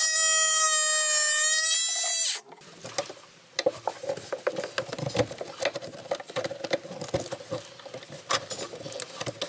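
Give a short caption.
A hand tool scraping and prying at a black ABS plastic shower drain flange and its nut, making irregular clicks and scrapes.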